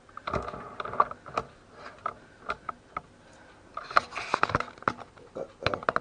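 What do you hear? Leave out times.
Kitchen handling sounds: scattered clicks and knocks as a baking tray with a silicone mat and courgette halves is handled and set on the hob.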